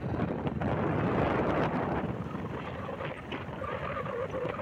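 Wind rushing over the microphone of a moving motorbike, mixed with the bike's running and road noise. A faint steady whine joins in near the end.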